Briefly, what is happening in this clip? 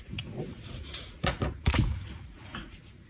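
Small, scattered clicks and scrapes of plastic and metal parts as the opened Oral-B iO electric toothbrush handle's internals are pried at by hand to work the battery loose.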